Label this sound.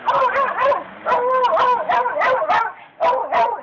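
dog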